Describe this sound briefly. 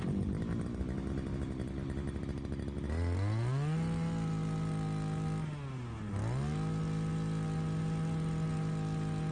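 A Husqvarna-branded 541 brush cutter's two-stroke engine (40 mm bore) is pull-started on a test run and catches at once to idle.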